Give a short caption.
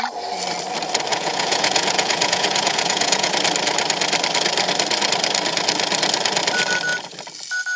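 Toy washing machine's small motor whirring as it turns the drum, with the beads in the drum rattling fast and steadily.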